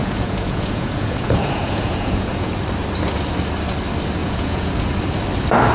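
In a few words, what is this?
frying pan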